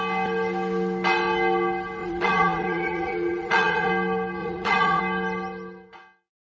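Large bell tolling about five times, a little over a second apart, each stroke ringing on into the next. The sound fades away about six seconds in.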